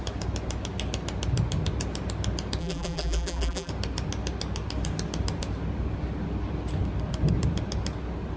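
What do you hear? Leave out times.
Pulsed YAG laser welder firing on stainless steel.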